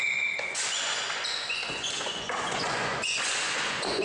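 Ball hockey game play: sneakers squeaking in short high chirps on the playing surface, with sticks and ball clattering in quick sharp knocks.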